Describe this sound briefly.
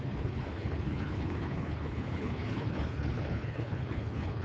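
Freight train cars rolling past on the rails, a loud, steady noise that is heaviest in the low end.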